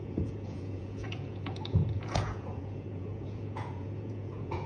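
A few light, scattered clicks and taps of small watch parts and tools being handled on a watchmaker's bench, the loudest about two seconds in, over a steady low hum.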